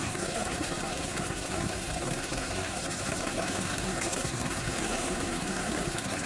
Soundscapes > Nature
A recording of water flowing through a stream in a park.
recording, ambience, water, stream, flowing, field, Re